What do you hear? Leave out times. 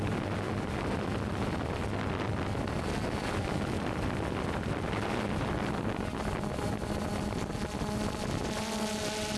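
Quadcopter drone's motors and propellers buzzing steadily, picked up by its onboard camera, with wind rushing over the microphone.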